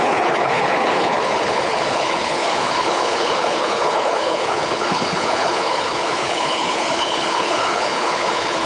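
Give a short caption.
A train passing close by.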